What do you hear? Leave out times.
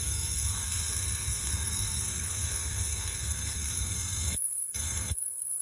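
Steady hiss of a small jeweler's torch flame heating a copper tube joint.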